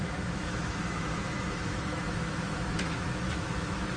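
Steady hum of fans and ventilation machinery, with a couple of faint clicks late on.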